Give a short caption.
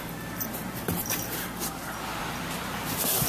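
A cat pawing and biting at a feather toy, rustling and scraping against cardboard and carpet in short irregular scuffles.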